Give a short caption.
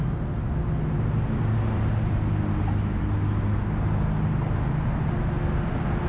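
Steady road traffic noise: passing cars and the sustained low hum of vehicle engines.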